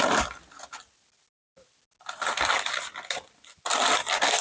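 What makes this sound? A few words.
paper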